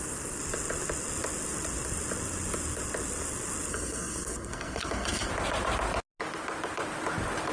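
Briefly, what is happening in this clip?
Woodpecker pecking and chiselling into wood.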